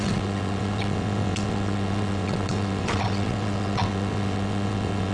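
Steady low electrical hum with a handful of light, sharp clicks and taps scattered through it, the strongest about two and a half and three and a half seconds in, as the cardboard-wrapped package is handled.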